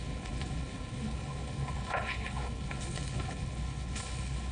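Beef matambre sizzling on an iron grill grate over wood coals, a steady frying hiss with light crackling and one sharper click about two seconds in.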